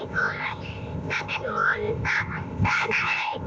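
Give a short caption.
A young girl singing in short, high-pitched phrases.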